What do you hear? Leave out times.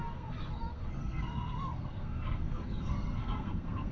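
A flock of gulls calling, many short bending cries overlapping throughout, over a steady low rumble.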